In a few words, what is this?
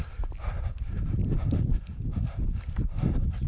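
footsteps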